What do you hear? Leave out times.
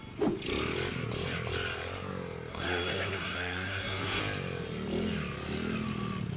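Dirt bike engine running and revving up and down as the bike rides through a shallow, rocky river, with water splashing and clattering knocks.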